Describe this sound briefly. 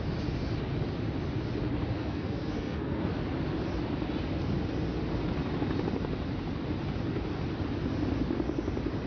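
City street traffic noise: a steady rumble of passing vehicles that never drops out.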